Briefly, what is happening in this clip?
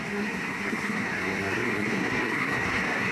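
Compressed air hissing steadily through a tire inflator with a dial gauge into an off-road tire's valve stem.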